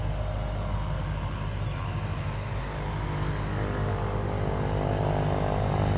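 Pilatus PC-12 NG's single Pratt & Whitney PT6A turboprop running at low taxi power, a steady hum with a whine above it. It grows louder over the last couple of seconds as the aircraft moves into position on the runway.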